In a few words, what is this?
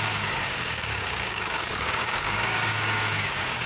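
tractor engine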